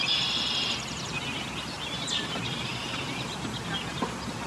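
Birds chirping: a rapid high trill lasting about a second at the start, then shorter chirps, over steady low background noise.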